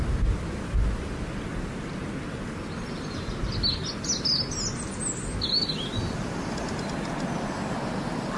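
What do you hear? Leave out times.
Birds chirping now and then over a steady background hiss that slowly grows louder.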